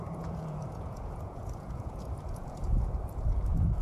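Light crackling and ticking of a wood fire's glowing embers over a low, steady rumble. From about three seconds in, loud, irregular low thuds come in.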